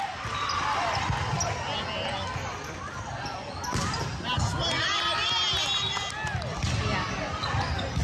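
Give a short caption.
Indoor volleyball rally sounds in a large, echoing gym: sneakers squeaking on the court, the ball being struck now and then with sharp knocks, and players and spectators calling out.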